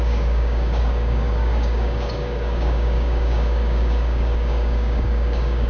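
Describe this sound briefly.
Steady low mechanical hum from the medical equipment around an intubated newborn, with a faint steady tone above it and two brief dips in level.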